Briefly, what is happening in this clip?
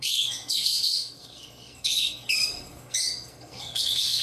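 Lovebirds chirping in high-pitched runs of rapidly repeated notes, several long bouts broken by short pauses.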